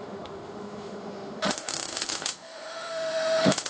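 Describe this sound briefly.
Metalworking tools on steel.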